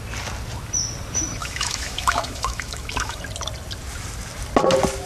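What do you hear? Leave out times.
Water trickling and splashing while raw goat head is handled.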